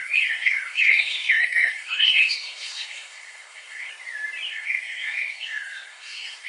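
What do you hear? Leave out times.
Small birds twittering and chirping in three bouts.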